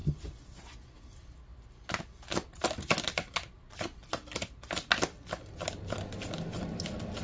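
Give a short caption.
Tarot cards being shuffled by hand: many quick papery clicks come in runs.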